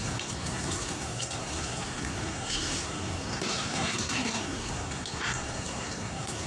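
Batter-coated baby corn bajji deep-frying in hot oil in a steel kadai: a steady sizzle with scattered crackles and pops, one louder about halfway through. The fritters are turning golden and are nearly done.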